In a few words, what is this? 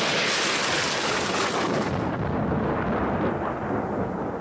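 thunder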